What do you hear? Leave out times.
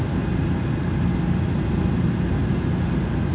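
Steady low rumble with a faint constant hum, unchanging throughout: a ship's running machinery.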